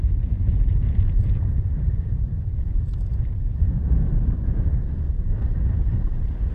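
Wind buffeting a GoPro Hero 4 Silver action camera's microphone: a steady low rumble, with a faint thin high tone under it.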